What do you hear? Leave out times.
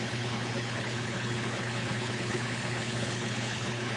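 Metal lathe running while abrasive cloth is held against a spinning steel shaft to polish it: a steady low hum under a rasping hiss.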